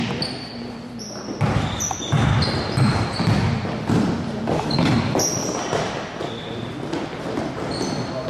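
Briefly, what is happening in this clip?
Basketball game on a hardwood court: a basketball bouncing as it is dribbled, sneakers squeaking in short high chirps, and players' feet moving about.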